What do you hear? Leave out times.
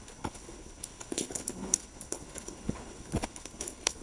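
Wood fire in a hearth crackling faintly, with a few scattered sharp pops.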